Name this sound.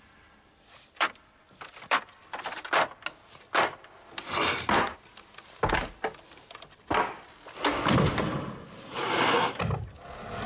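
knocks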